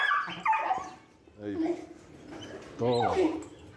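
Fila Brasileiro dogs in a brief scuffle, barking and yelping, as the big male corrects the young female. There is a loud outburst at the start and another about three seconds in.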